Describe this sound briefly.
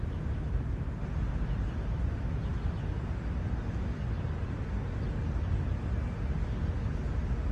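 Steady low rumble of outdoor background noise, with no distinct sounds standing out.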